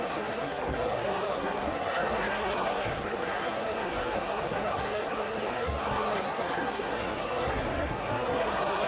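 Crowd in a hall talking and calling out during a boxing bout, with occasional dull thuds from the boxers' punches and footwork on the ring canvas.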